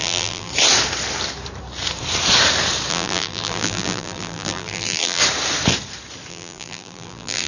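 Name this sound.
leaves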